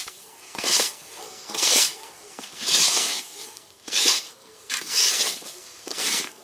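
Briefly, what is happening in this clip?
Push broom sweeping a dirt floor strewn with hay and straw.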